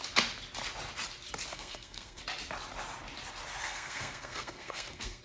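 Cardstock pages and paper photo mats being handled and folded: faint paper rustling with a few light taps.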